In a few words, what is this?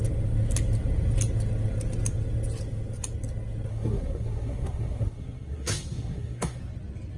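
car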